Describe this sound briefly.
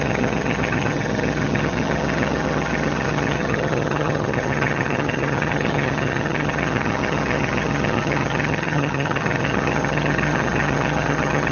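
Kubota L2350 compact tractor's diesel engine running steadily.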